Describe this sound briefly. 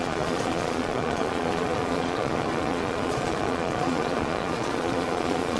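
Food frying in a pan: a steady, crackling sizzle.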